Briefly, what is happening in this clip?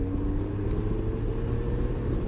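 Supercharged four-cylinder engine of a 2005 Mini Cooper S (R53), with an Alta cat-back exhaust, Alta intake and a 17% smaller supercharger pulley, accelerating through the gears on the road. The engine note climbs over and over and drops back at each shift.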